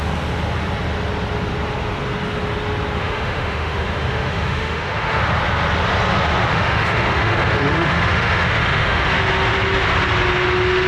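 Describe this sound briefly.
Airbus A350's Rolls-Royce Trent XWB jet engines spooling up.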